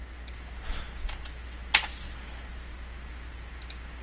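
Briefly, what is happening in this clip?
Irregular clicks of a computer mouse and keyboard as a 3D scene is worked on, a handful at a time with gaps between, over a steady low hum.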